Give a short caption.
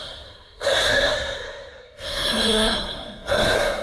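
A person's laboured, gasping breathing, typical of an asthmatic struggling for air.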